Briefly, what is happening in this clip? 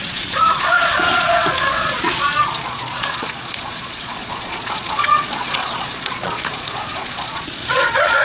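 Mantis shrimp stir-frying in a metal wok with garlic and breadcrumbs: a steady sizzle, with clicks and scrapes as a wooden spatula tosses them.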